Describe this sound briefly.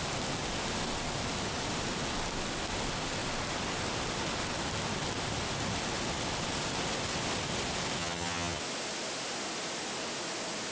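Hail and heavy rain pelting wet pavement.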